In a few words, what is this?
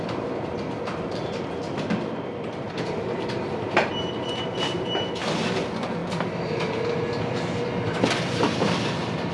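baking trays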